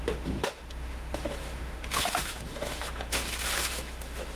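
Two sharp clicks in the first second, then packaging rustling and crinkling in two short bursts as items are handled.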